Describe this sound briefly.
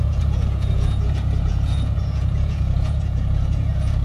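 40 hp John Deere tractor's diesel engine running steadily under load while pulling a chisel plough, with a rattle of clicks and knocks from the plough tearing through dry, cloddy soil.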